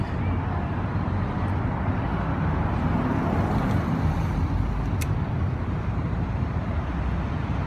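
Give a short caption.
Steady city road traffic noise, rising and falling gently as vehicles pass.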